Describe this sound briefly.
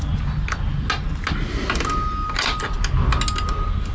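Irregular metallic clicks and taps of a wrench on the chain adjuster lock nuts of a Suzuki V-Strom 1000's swingarm, as the nuts are snugged against the adjusters to lock the chain adjustment.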